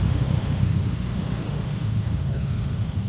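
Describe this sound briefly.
Steady high-pitched drone of an insect chorus, two even tones held without a break.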